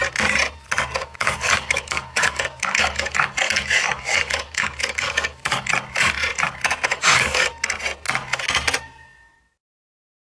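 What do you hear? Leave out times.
Fast typing on a laptop keyboard.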